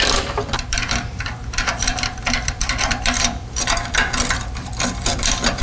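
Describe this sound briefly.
Ratchet wrench with a 13 mm socket clicking in irregular strokes as it loosens the bolt of a factory exhaust band clamp, with metal clamp parts being handled.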